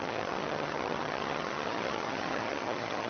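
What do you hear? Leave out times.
River water rushing and foaming over rocks: a steady, even rush.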